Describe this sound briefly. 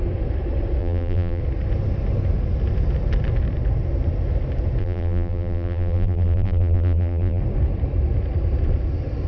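Wind buffeting the microphone of a handlebar-mounted camera on a road bike moving at speed: a loud, steady low rumble.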